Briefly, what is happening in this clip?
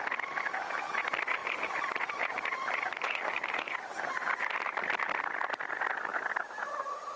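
A car driving along a road, heard from a camera mounted outside on its hood.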